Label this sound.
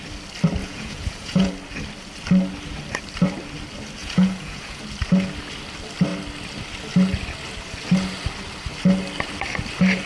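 drum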